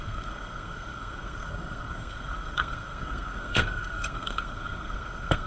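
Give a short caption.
Boat livewell's aerator pump humming faintly and steadily, with a few sharp clicks and taps from hands working in the bait well.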